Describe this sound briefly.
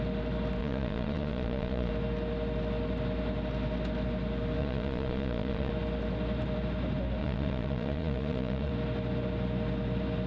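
Cabin noise inside an Embraer 175 taxiing on the ground, its GE CF34-8E turbofan engines running at low thrust: a steady low rumble with a steady two-note whine.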